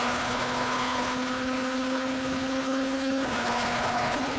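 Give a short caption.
Star Mazda race car's rotary engine heard onboard under power, its note climbing slowly in pitch down a straight.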